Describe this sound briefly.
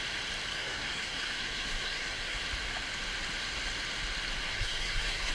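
Small stream tumbling over little cascades.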